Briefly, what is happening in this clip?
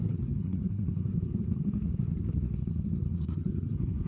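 Sport motorcycle engine idling steadily with a rapid low pulse, and three short sharp clicks.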